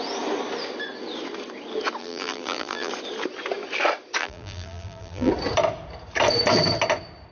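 Clinks and knocks of metal parts while load wheels and their axles are handled and a new polyurethane load wheel is set into a lift truck's fork frame. A low steady hum comes in about halfway through.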